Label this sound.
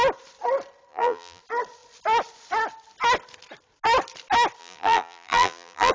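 dog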